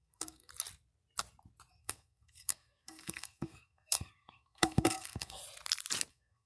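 Irregular crackling and crunching: short crisp snaps, some single and some in quick clusters, with the busiest and loudest stretch about five seconds in.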